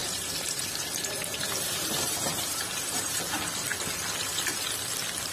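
Besan-coated chicken pieces deep-frying in mustard oil in a kadai: a steady sizzle with many small crackling pops.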